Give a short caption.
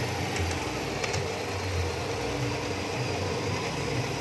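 Electric-motor-driven sago separator running, its grating disc shredding sago trunk into pulp while water washes the starch out.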